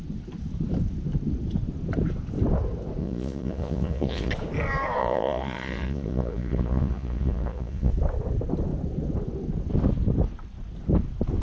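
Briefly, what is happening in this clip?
Wind rumbling on the microphone on an open boat, with scattered small knocks and clicks from the boat and fishing gear.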